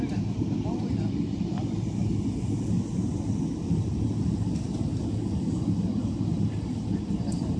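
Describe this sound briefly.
Cabin of a Boeing 777-300ER while it taxis: a steady low rumble from its GE90 turbofan engines and the airframe.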